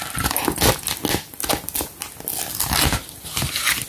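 A small printed sticker being peeled off its paper backing sheet by hand: a run of short, irregular crackles and crinkles of paper.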